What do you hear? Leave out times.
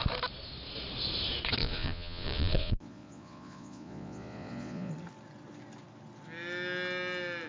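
A cow mooing.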